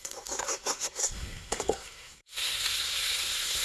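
Chicken pieces in masala being stirred and fried in a steel kadai, with a steel spatula clicking and scraping and a low thump about a second in. After a sudden break, a steady loud sizzling hiss as water goes into the hot masala.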